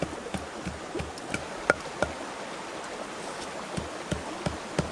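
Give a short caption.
Wooden pestle pounding red chillies in a mortar.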